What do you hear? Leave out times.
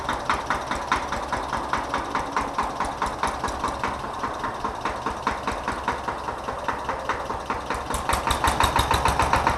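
Small Kramer tractor's diesel engine running with a steady fast chug.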